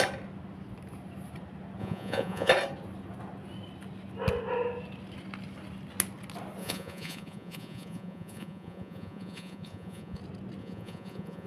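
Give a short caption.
Pruning shears snipping and leaves rustling as a citrus tree is trimmed.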